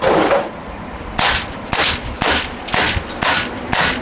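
HK USP CQB CO2 airsoft pistol firing: a louder burst of noise just after the start, then six sharp shots about half a second apart, after which the sound cuts off suddenly.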